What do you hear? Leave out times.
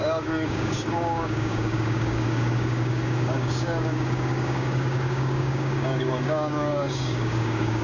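Car engine running steadily, heard from inside the cabin as a low hum.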